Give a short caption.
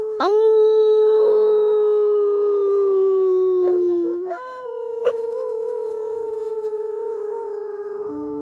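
Dogs howling.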